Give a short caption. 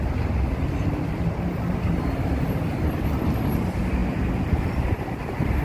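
Outdoor city ambience: wind rumbling on the microphone over a steady low hum of traffic, with faint engine tones coming and going.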